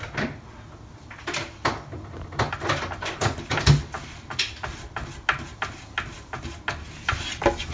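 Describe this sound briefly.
Plastic cat flap clicking and knocking irregularly against its frame as a Maine Coon cat pushes at it with its head.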